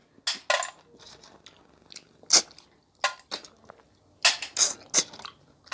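People sucking cooked river snails out of their shells: a series of short, sharp slurps with quiet gaps between, along with faint clinks of shells on a steel plate.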